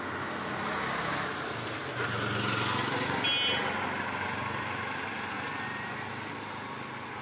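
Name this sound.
motor vehicle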